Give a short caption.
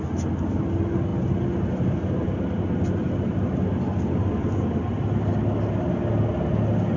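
Inside a Volgabus-5270.GH city bus under way: the engine's steady low drone and road rumble heard through the passenger cabin.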